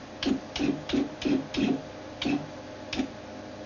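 CNC wood router's stepper motors jogging the spindle in short moves: about eight brief motor buzzes in the first three and a half seconds, as the cutter is brought to the centre of the workpiece for zeroing.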